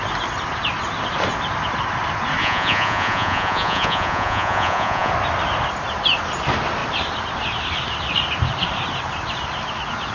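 A flock of baby chicks and ducklings peeping continuously in many short high chirps. Under them runs a soft rustling of greenhouse plastic sheeting as it is rolled up the side of the chicken tractor.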